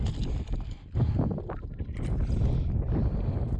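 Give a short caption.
Wind buffeting the microphone over water lapping and sloshing on a shallow reef, with splashing from a hooked fish thrashing at the surface.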